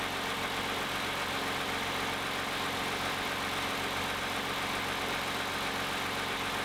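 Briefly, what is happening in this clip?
Toyota 3.5-litre 2GR-FE V6 with about 87,000 miles on it, idling steadily. The engine note stays even throughout, with no revving.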